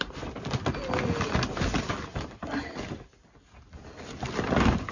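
Paper and plastic shopping bags rustling and crinkling as they are carried in and set down, in two busy stretches with a short lull a little after the middle.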